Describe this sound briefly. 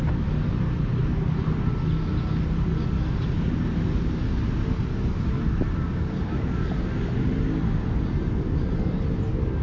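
Steady low engine drone of motor traffic running through the whole stretch.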